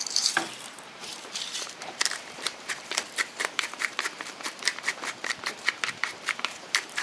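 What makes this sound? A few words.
spice grinder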